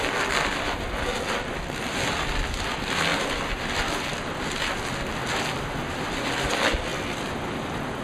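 Strong gusty wind of about 20-30 mph buffeting the microphone: a loud rushing noise with an uneven low rumble, heaviest right at the start.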